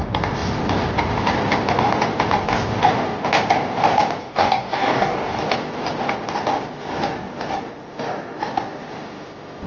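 Irregular clopping of the hearse horses' hooves on the road, mixed with the footsteps of a large crowd walking behind. The clicks grow sparser and fade over the last few seconds.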